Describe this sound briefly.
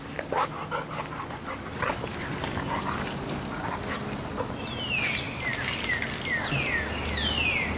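Bernese Mountain Dog puppy barking during play.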